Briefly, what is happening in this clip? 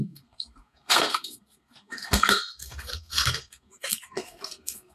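Cardboard packaging being handled: the box slid out of its sleeve and its flaps opened, with irregular scrapes, taps and knocks.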